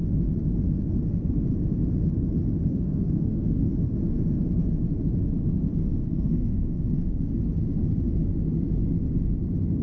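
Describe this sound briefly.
Cabin noise of a Boeing 737 MAX 9 during its takeoff roll: its CFM LEAP-1B engines at takeoff thrust and the wheels rolling on the runway make a steady, loud, low rumble.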